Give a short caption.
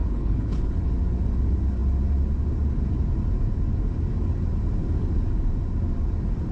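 Car driving at steady speed: a continuous low rumble of engine and road noise with no change in pace.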